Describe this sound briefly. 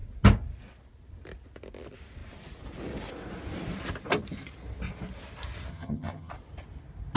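A few sharp knocks and thumps inside a stripped vehicle's cab over a low rumble.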